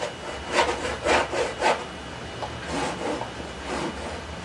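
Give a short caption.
Paintbrush scrubbing paint onto a stretched canvas on an easel.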